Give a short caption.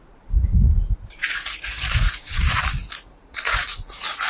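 Clear plastic saree packet crinkling as it is handled, with a few dull bumps.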